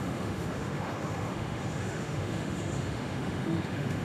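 Steady outdoor background noise with small birds chirping now and then, a quick run of high chirps about two and a half seconds in.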